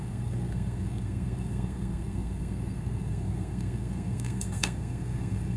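Steady low hum of room background noise, with two faint clicks close together near the end.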